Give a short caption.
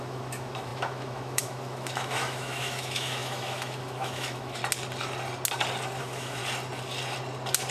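Wooden spatula stirring and scraping coffee beans around a cast iron skillet during roasting, the beans rattling against the iron, with a few sharp clicks scattered through, past first crack. Under it runs the steady hum of an exhaust fan.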